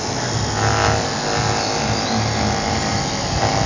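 Andis two-speed electric dog clipper with a 3¾FC blade running steadily, buzzing as it is drawn through a dog's fur.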